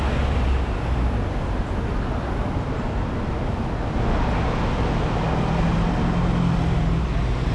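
Busy city street traffic: a steady rumble of passing cars and buses, with one engine's low drone standing out from about halfway through until near the end.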